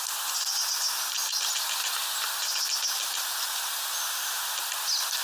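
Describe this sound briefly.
Rain pattering on a bird feeder as a dense run of light taps, with small birds giving short high chirps scattered throughout.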